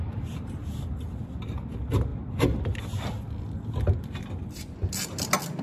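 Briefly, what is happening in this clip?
Irregular clicks, taps and rattles of nuts, bolts and a steel hitch bracket being fitted by hand to a quad's rear frame.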